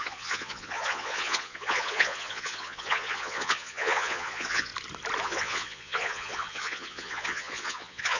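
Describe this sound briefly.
Water splashing and sloshing around a belly boat in a string of short, irregular splashes.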